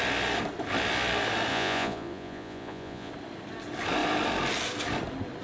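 Industrial sewing machine stitching polo-shirt fabric, running in three short starts and stops, the longest about a second, with a longer pause in the middle.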